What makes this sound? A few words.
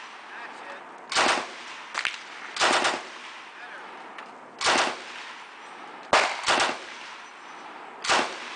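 machine gun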